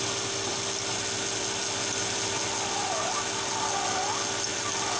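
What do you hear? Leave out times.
Metal clicks and knocks of a chuck key tightening a four-jaw lathe chuck.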